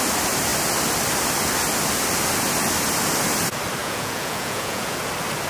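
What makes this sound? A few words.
stream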